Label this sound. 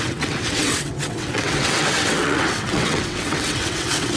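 sponge squeezing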